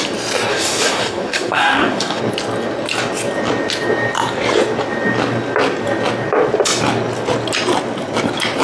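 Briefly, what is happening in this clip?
Close-miked chewing and biting of battered, deep-fried quail and chicken eggs (kwek-kwek and tokneneng). Irregular wet smacks and clicks.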